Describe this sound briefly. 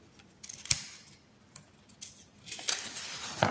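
Sheets of paper being handled and turned to the next page.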